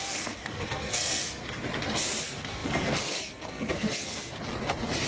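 Narrow-gauge steam locomotive moving off slowly, its exhaust chuffing in hissing blasts about once a second over the rumble of the train.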